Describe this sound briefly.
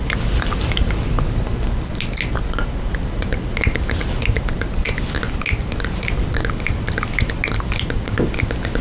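Hair being combed and played with close to a sensitive microphone: dense, irregular crisp crackles and rustles.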